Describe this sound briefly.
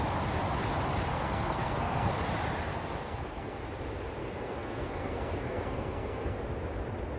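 E956 ALFA-X test Shinkansen passing at high speed.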